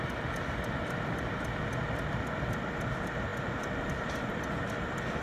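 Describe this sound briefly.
Steady hum of a running kitchen fan or motor with a constant whine, broken by a few sharp clicks.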